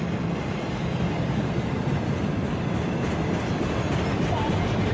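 Loaded multi-level autorack freight cars rolling past, steel wheels running on the rails with a steady, continuous rumble that grows slightly louder near the end.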